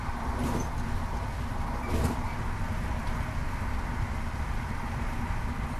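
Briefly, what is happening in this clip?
High Speed Train (InterCity 125) running along the line: a steady loud rumble with a droning engine note, and a few sharp clicks from the wheels over rail joints or pointwork.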